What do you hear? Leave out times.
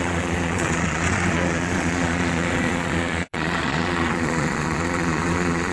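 Diesel engine of a JCB backhoe loader working mud, running steadily with the engine note rising and falling under load.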